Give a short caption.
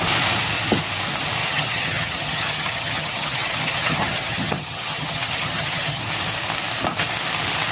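Shredded cabbage and onion sizzling in oil in a nonstick frying pan.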